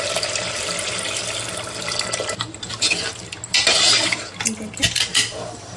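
Water poured in a steady stream into a pressure cooker of mutton and dal curry for about two and a half seconds. Then a few sharp metal clanks of the steel ladle and lid against the cooker, the loudest about halfway through.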